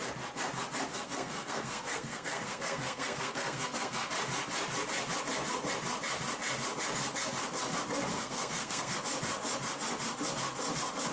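Irwin tenon saw cutting a 45-degree mitre through pre-primed MDF architrave in a plywood mitre block, in quick, even back-and-forth strokes, several a second.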